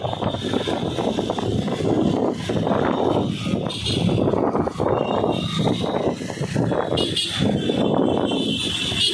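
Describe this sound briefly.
A motorcycle riding along at a steady pace: engine and road noise, loud and continuous, with a thin high whine that comes and goes.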